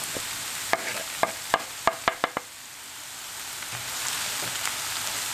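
Shredded white cabbage, onions and green peppers sizzling in oil in a frying pan as they are stirred with a wooden spoon. A quick run of sharp knocks from the spoon against the pan comes about a half to two seconds in. The sizzle dips briefly after that and then builds again.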